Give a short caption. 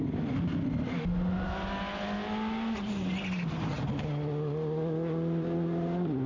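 Rally car engine at full throttle on a stage, revving up in pitch and dropping back at each gear change, over and over, with tyre and road noise underneath.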